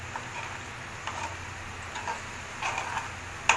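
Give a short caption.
Steel spoon stirring thick curry in a kadai, the metal clicking and scraping against the pan in irregular light ticks.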